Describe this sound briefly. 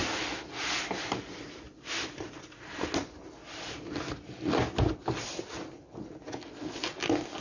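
Nylon laptop bags being handled: zippers run in short pulls, fabric rubs and rustles, with light bumps and knocks at irregular intervals.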